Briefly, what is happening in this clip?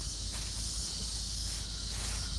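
Insects droning in a steady high-pitched chorus.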